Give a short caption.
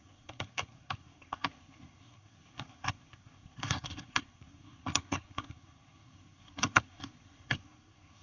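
Thin plastic bottle crackling and clicking as the cut-off neck is pushed funnel-first into the bottle body: irregular sharp clicks and crinkles in short clusters.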